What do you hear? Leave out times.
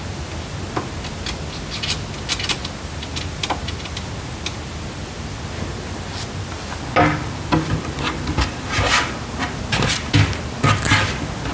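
Small metal clicks and ticks as hardware is worked along an aluminium T-slot extrusion rail.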